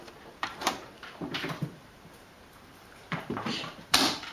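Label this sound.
knocks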